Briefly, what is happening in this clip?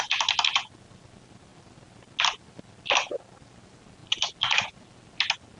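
Typing on a computer keyboard.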